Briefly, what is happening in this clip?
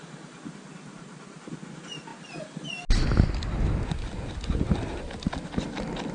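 A Rottweiler digging in dry dirt with its front paws.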